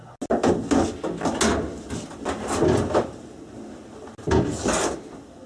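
A run of clunks and knocks with cloth rustling as laundry is pulled out of a machine and handled at a basket. They come in a busy cluster starting about half a second in, another around four and a half seconds in, and one last sharp clunk near the end.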